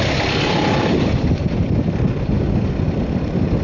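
Low steady rumble with irregular buffeting, like wind on the microphone, on a sailboat's deck; the buffeting grows from about a second in.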